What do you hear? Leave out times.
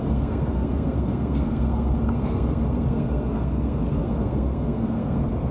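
Interior of a London Overground Class 710 electric train in motion: a steady rumble of wheels on the track with a constant low hum and a few scattered clicks.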